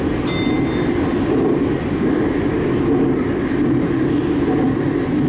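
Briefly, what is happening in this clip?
Sendai Subway Tozai Line 2000 series train running at speed through a tunnel between stations, a steady rumble and rush of wheels and air heard from inside the car.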